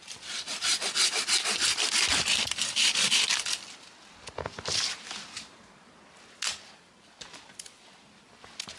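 Small hand saw cutting through a tree branch in quick, rhythmic back-and-forth strokes for about four seconds. The sawing is followed by rustling and one sharp crack.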